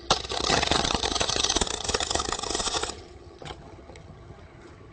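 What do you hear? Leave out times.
MIG welding arc from a spool gun on thin aluminum.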